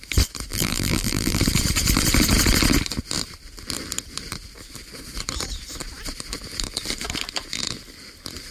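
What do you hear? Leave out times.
Stanley hacksaw cutting through an aluminium round bar with fast back-and-forth strokes. The sawing comes in two long loud spells.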